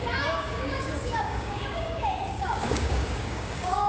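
Children's high-pitched shouts and calls while they play at a swimming pool, with a short sharp knock nearly three seconds in.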